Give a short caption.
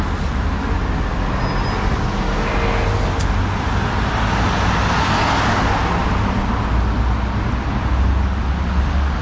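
Road traffic on a town street.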